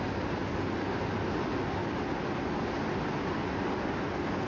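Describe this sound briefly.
Steady engine and tyre rumble heard from inside a truck cab at highway speed, driving through a road tunnel.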